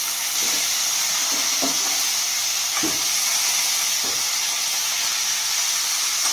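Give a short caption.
Oil sizzling in a steel frying pan.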